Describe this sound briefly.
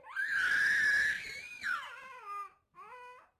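A baby crying hard: three long, loud wails, each bending up and down in pitch, with short sobbing cries and breaths between them.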